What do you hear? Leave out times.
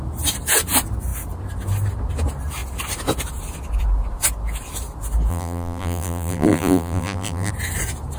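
Masking tape being worked onto small metal vice parts: soft rustling and scratching with scattered small clicks.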